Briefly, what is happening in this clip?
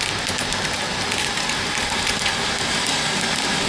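Plastic wheels of a child's battery-powered ride-on toy car rolling over asphalt: a steady crackling rustle scattered with small sharp clicks, slowly growing louder as the car comes closer.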